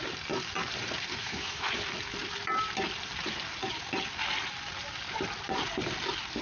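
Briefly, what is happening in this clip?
Steel ladle stirring sliced tomatoes and shallots frying in oil in a wok: frequent clicks and scrapes of the ladle against the pan over a light sizzle.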